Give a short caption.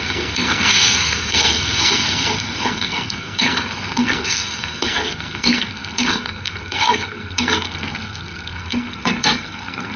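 Boiled taro stems are tipped into curry simmering in a metal wok.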